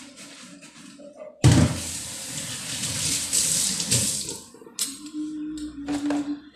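Kitchen tap turned on about two seconds in, water running into a stainless-steel sink over hands and dishes being rinsed for about three seconds, then shut off. A few light knocks and handling sounds follow.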